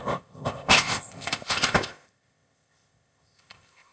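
Clatter and clinks of metal hand tools and a steel part being handled for about two seconds, then a few faint clicks near the end.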